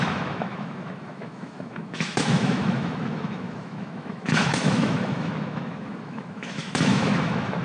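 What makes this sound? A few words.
fireworks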